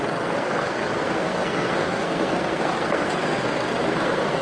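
Jaguar E-Pace engine running steadily at low speed, with a faint click about three seconds in.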